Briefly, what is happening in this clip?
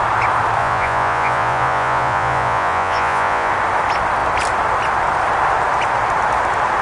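A steady hiss with faint, irregular small clicks, about nine in all: a red squirrel gnawing and stripping scales from a conifer cone.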